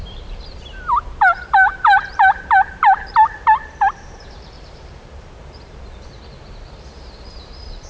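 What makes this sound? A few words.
turkey call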